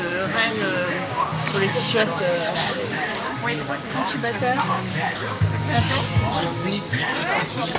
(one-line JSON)
{"title": "saint remy de provence, market and bells", "date": "2011-08-26 16:43:00", "description": "On a small square during the weekly market of the village. The sound of church bells and the dense crowded market atmosphere.\ninternational village scapes - topographic field recordings and social ambiences", "latitude": "43.79", "longitude": "4.83", "altitude": "61", "timezone": "Europe/Paris"}